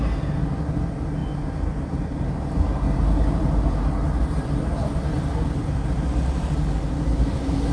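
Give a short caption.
Steady low rumble of city traffic heard from inside a parked car.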